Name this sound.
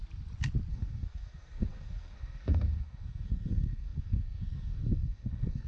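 wind noise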